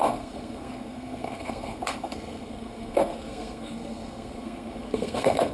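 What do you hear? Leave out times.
Hand tools knocking and clinking on a cluttered workbench as they are sorted through by hand: a few separate sharp knocks.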